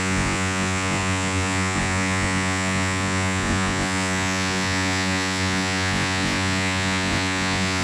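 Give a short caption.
Mountain waterfall rushing: a steady, dense hiss of falling water.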